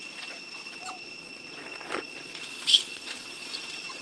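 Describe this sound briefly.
Macaque troop ambience with a steady high-pitched drone.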